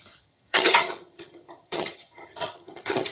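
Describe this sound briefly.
Handling noise as a cable is hung on a small steel-tube trolley.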